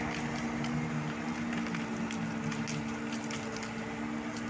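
Steady low hum of a diesel engine running, most likely the Case 580L backhoe working the land, with scattered faint clicks and ticks over it.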